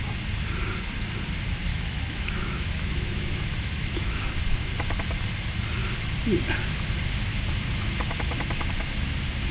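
Crickets chirping steadily in a regular pulsed pattern over a constant low rumble, with a brief louder sound about four and a half seconds in.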